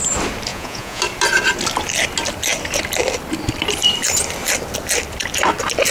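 A child biting and chewing a piece of raw green vegetable: irregular small crunches and mouth clicks, the sharpest near the end. A few clinks of metal tongs on an enamel bowl come near the start.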